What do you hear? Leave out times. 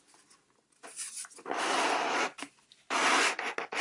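Packaging being handled.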